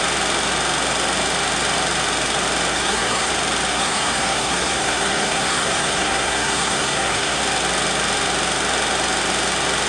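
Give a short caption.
16mm film projector running: a steady mechanical whir and clatter that holds unchanged throughout.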